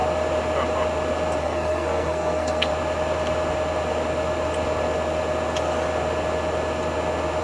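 Steady cabin drone of a 1985 Hobby 600 Fiat Ducato motorhome cruising at about 71 km/h: constant engine and road noise with a steady whine over it, heard from inside the cab.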